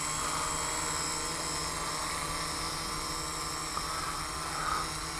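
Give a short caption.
Homemade quadcopter's four electric motors and propellers running steadily as it hovers just above the ground: a steady multi-toned hum whose pitch wavers slightly as the motors adjust.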